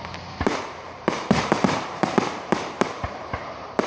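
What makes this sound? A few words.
fireworks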